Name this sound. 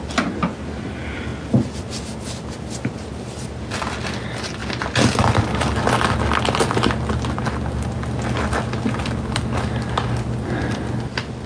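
plastic bag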